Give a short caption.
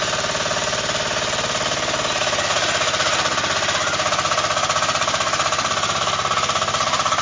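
Walk-behind rotary tiller's small engine running steadily under load with a rapid knocking beat as the tiller works the dirt.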